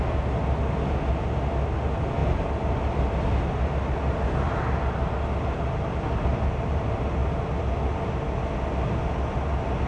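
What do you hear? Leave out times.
Steady road and engine noise inside the cab of a vehicle cruising on a motorway: a constant low rumble with a faint steady drone above it.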